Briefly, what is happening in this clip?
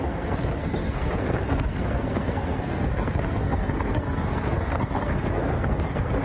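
Wind buffeting the microphone over the steady running of a motor scooter's engine while riding at road speed.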